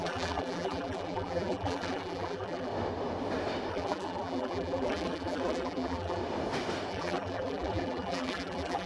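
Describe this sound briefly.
Passenger train coach rolling at speed: a steady running rumble of wheels on rails, with the clickety-clack of the wheels striking rail joints at irregular intervals.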